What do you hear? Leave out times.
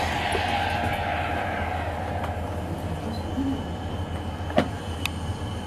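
Soundtrack of weapons-test footage played over loudspeakers in a room.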